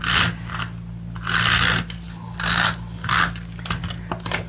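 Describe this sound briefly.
Cardstock and patterned paper being handled: about five short rustling swishes of paper sliding and shuffling.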